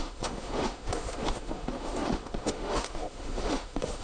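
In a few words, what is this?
ice chewing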